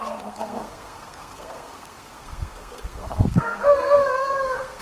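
Orpington rooster crowing once, a single drawn-out crow starting about three and a half seconds in, after a few soft hen clucks.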